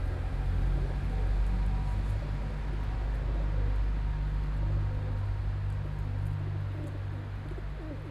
Brussels, Rue Arthur Diderich, pigeons
Saint-Gilles, Belgium